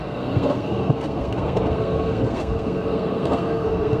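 Mountain coaster sled running fast along its steel rail track: a steady rolling rumble with a steady whine and a few sharp clicks.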